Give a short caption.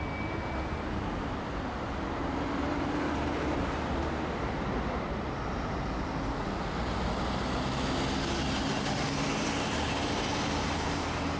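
Urban road traffic.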